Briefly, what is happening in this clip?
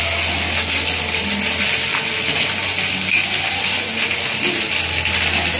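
Chicken pieces and sweet-soy chilli marinade sizzling steadily on a hot stovetop grill plate while they are basted with a brush, with a few faint taps.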